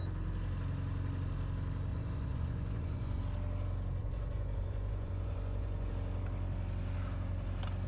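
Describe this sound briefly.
Engine of an earthmoving machine running steadily after starting.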